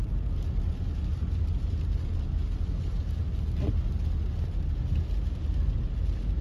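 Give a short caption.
Steady road noise heard inside a moving car's cabin: a low rumble from the engine and from tyres running on a wet freeway.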